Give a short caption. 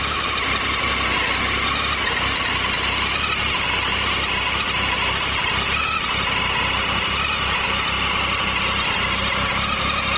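Triumph Tiger 800 XRT's three-cylinder engine idling steadily.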